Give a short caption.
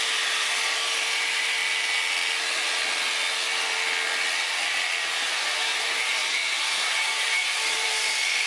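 Electric shearing handpiece running steadily as it cuts through alpaca fleece: a constant whirring buzz with a faint steady tone.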